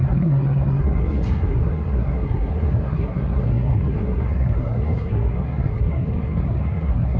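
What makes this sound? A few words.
pushback tug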